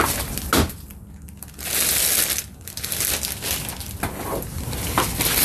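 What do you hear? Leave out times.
Rustling and several knocks as the hinged bed platform of a travel-trailer bed is lifted to open the storage underneath.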